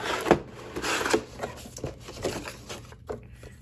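Cardboard and plastic packaging rustling and scraping as an inner tray is slid out of a box sleeve and paper leaflets are picked up. Louder in the first second and a half, then fainter, with a few light knocks.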